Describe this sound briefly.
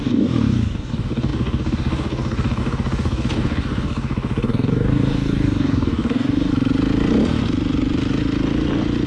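A 450 dirt bike's single-cylinder four-stroke engine running under way, its revs rising and falling several times with the throttle.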